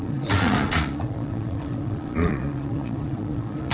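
Plastic wrapping on a musubi being handled: a loud crinkle about half a second in, a softer one later and a sharp click near the end, over a steady low room hum.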